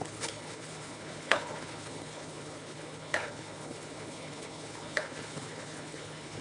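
Bhatura deep-frying in hot oil with a steady sizzle, while a metal ladle scoops oil and pours it over the bread, clinking against the pan three times about two seconds apart.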